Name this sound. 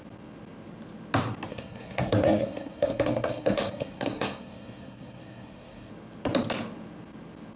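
keyboard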